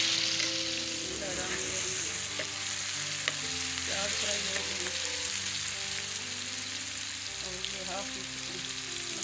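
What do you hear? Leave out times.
Sliced onions and tomatoes sizzling in hot oil in a frying pan while a metal spoon stirs them, with sharp scrapes and taps of the spoon on the pan.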